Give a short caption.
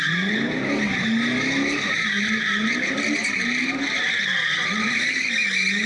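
A Corvette's V8 revving up and down in quick, repeated swoops while it spins donuts, with its rear tyres squealing continuously as they spin on the pavement.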